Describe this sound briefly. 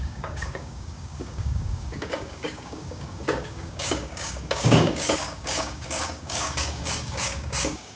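Hand tools working on metal bolts on the motorcycle's rear subframe.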